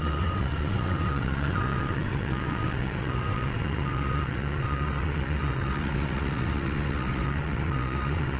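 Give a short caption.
Heavy vehicle's backup alarm beeping at an even pace, one pitch, over the low running of diesel engines.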